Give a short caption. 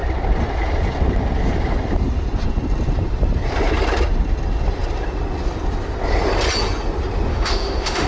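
Train led by ALCO RS11 and RS32 diesel locomotives running by.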